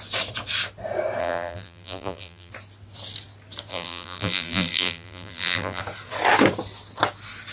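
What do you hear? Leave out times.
A sheet of paper being folded and creased by hand on a wooden tabletop: faint, intermittent rustling and crinkling as fingers smooth and press the folds, with a few sharper crackles.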